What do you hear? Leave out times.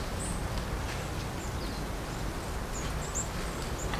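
Long-tailed tits giving many short, very high, thin calls, scattered irregularly, over a steady low background rumble.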